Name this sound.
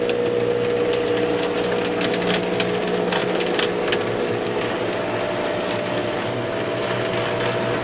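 model train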